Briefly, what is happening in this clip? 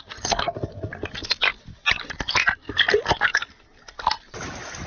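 Bubbles and crackling clicks around a freediver in the water, heard underwater, in irregular bursts of uneven loudness.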